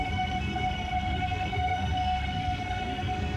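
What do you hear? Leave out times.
A High Capacity Metro Train, an electric multiple unit, rolling past at a steady slow speed. A steady, even-pitched whine sits over a continuous low rumble of wheels on rail.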